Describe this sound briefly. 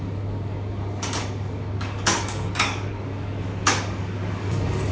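A few sharp plastic clicks as toothbrushes are handled at a wall-mounted toothpaste dispenser.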